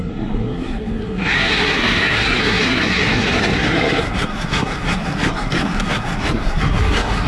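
Hand saw cutting through a dry driftwood log with a rasping sound. The louder, steady stretch of about three seconds begins about one and a half seconds in and gives way to quicker, choppier strokes.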